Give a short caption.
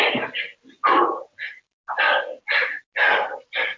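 Heavy, quick breathing of a man winded from exercise.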